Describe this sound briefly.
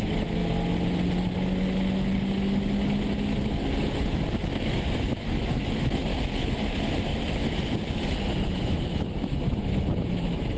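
Mitsubishi Lancer Evolution IX's turbocharged four-cylinder engine under hard acceleration on track, heard from inside the cabin. The engine note climbs, drops at gear changes and when lifting off, and climbs again several times, over loud road and drivetrain rumble.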